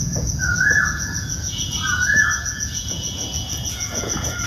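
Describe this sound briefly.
Crickets trilling steadily at a high pitch.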